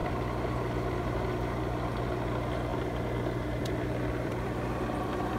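Steady low electric hum of running aquarium equipment in a fish room, with a faint single tick about two-thirds of the way through.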